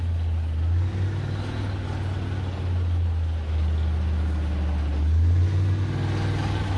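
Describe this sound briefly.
Tank's diesel engine running loud as it drives past, its low note rising and falling as it speeds up and slows down.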